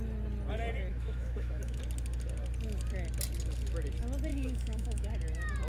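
Indistinct voices over a steady low rumble, with one faint click about three seconds in.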